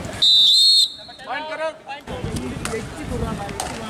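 A referee's whistle blown once, a loud shrill blast of about half a second near the start. It is followed by a brief shout and outdoor crowd voices with a few sharp clicks.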